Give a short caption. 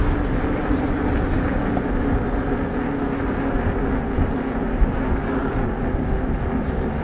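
Electric bike motor whining.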